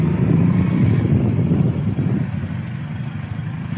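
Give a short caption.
Motorcycle engines running at low speed.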